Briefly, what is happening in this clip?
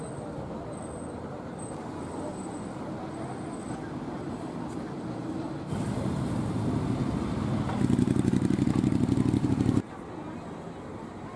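Town street ambience: motor vehicles running and passing, with passers-by talking in the background.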